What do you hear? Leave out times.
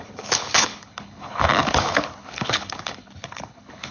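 Tissue paper and wrapping paper crinkling and tearing as a gift-wrapped box is unwrapped. It starts as scattered rustles.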